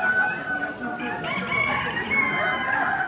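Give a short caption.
Many chickens calling over one another: roosters crowing and hens clucking, several calls overlapping at once.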